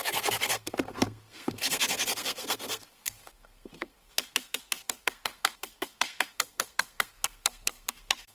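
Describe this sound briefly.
Hammer driving nails into pallet-wood framing in runs of quick, evenly spaced blows.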